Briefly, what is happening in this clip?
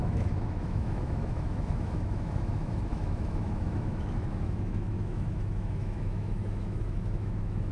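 Motorhome driving at motorway speed, heard from inside the cab: a steady engine and road drone with a low hum, and a few faint clicks along the way.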